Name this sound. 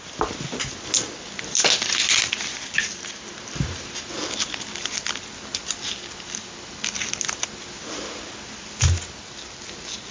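resin piece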